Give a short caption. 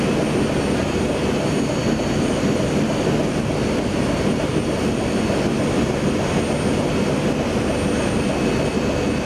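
Adult pull-up diaper production line running at full speed: a steady, dense mechanical drone with faint constant high-pitched whines on top.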